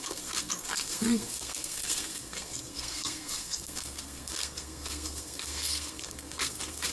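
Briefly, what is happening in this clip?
Close-miked chewing of a big lettuce wrap of boiled pork belly with kimchi: wet chewing broken by many crisp crunches from the lettuce and kimchi.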